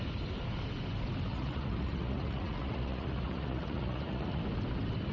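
Mil Mi-17 transport helicopter running on the ground with its main rotor turning, before take-off: a steady, loud rotor and turbine noise that grows slightly louder after the first second.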